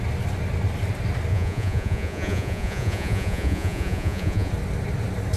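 A steady low rumble with a hum running under it, and faint voices now and then in the background.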